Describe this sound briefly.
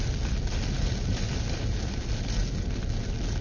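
Heavy rain falling on a moving car's roof and windscreen, heard from inside the cabin as a steady loud hiss over a low rumble of road and engine noise.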